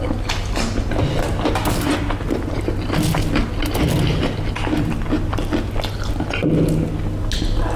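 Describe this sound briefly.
Close-miked eating of mutton curry and rice: chewing and biting with many irregular, sharp, wet mouth clicks and smacks, and a few heavier thuds.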